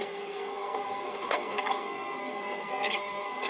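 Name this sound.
mortiser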